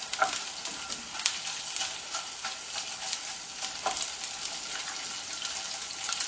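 Fish livers sizzling and crackling in a non-stick frying pan as the oil comes out of them, stirred around with a wooden spatula. A steady hiss with frequent small pops and a few sharper crackles.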